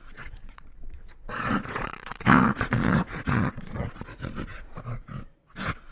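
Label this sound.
dog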